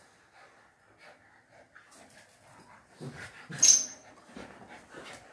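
Two dogs play-fighting: scuffling and small, soft dog noises, with one short, sharp, high-pitched squeak about three and a half seconds in.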